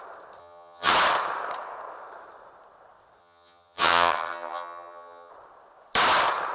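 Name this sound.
pistol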